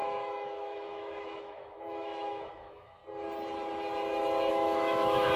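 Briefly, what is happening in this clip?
Canadian Pacific GE ES44AC diesel locomotive sounding its multi-tone air horn for a level crossing.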